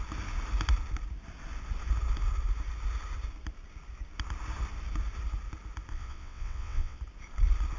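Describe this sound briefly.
Wind buffeting the microphone of an action camera carried by a moving skier, with skis hissing and scraping over the snow, swelling and fading with each turn.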